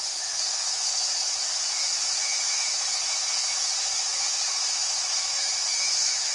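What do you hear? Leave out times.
Sawmill band saw running and cutting through a large wood slab, a steady high-pitched hiss over a lower motor hum. The hiss swells and eases several times.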